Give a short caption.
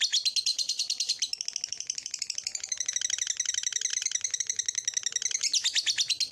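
Fischer's lovebird giving a few short, evenly spaced chirps.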